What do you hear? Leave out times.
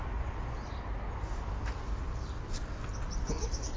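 A small bird chirping.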